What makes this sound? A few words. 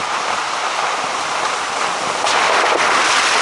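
tyres on gravel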